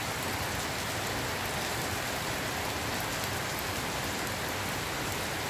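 Heavy rain falling steadily on wet concrete and standing water, a continuous even hiss.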